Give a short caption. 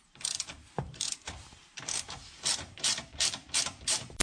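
Hand ratchet with a 10 mm socket clicking as a bolt is loosened: scattered clicks from short back-and-forth swings.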